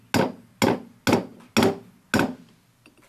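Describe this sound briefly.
Hammer striking a seal installer tool, driving an oil seal into the bearing carrier of a Mercury 225 Optimax outboard's lower unit.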